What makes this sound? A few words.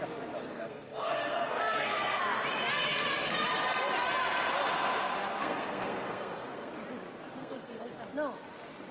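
shouting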